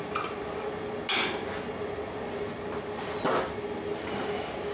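Three sharp knocks and clinks as things are handled and set down on a workshop bench, the two loudest a little over a second and about three and a half seconds in. A steady faint hum runs under them.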